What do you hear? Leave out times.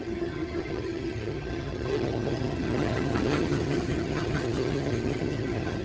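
A diesel freight train rolling past at close range. The trailing locomotives give way to tank cars, covered hoppers and double-stack container cars, their wheels running continuously over the rails.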